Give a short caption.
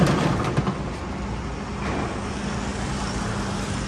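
Street traffic.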